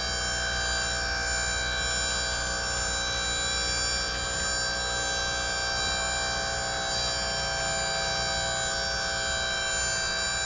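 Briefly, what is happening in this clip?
The hydraulic hoist pump of a Chevrolet C5500 dump truck runs with a steady whine while the dump bed is raised.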